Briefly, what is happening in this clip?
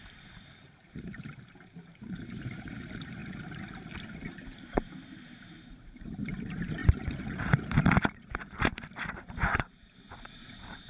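Scuba regulator breathing, heard underwater: short hissing inhalations through the demand valve alternate with gurgling bursts of exhaled bubbles, in a slow breathing cycle.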